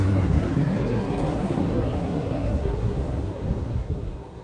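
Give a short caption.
Road traffic passing.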